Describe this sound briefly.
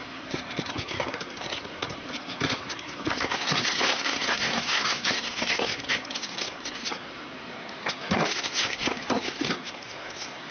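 Aluminium foil crinkling, with clicks and clatter from hand tools and clamps as a clamped resin mold is taken apart.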